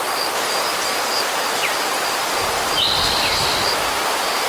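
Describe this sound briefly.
Outdoor spring ambience.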